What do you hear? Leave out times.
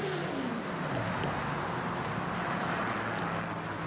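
Car traffic passing close by on the bridge roadway: a steady rush of engines and tyres.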